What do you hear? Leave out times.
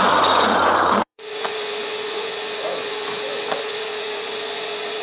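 Vacuum cleaner running, sucking air through a long, thick PVC pipe: a steady rush of air with a steady whine.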